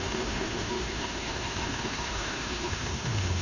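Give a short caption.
Water from a garden hose spray nozzle spraying onto the rear grille and condenser coil of a TCL window air conditioner: a steady hiss of spray and spatter as the coil is washed clean of dirt.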